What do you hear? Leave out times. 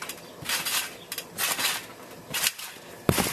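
Trampoline bouncing.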